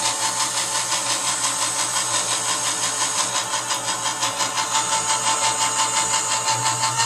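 Electric can opener motor running steadily as it turns a can and cuts around the lid, a steady hum with a fast, even pulsing.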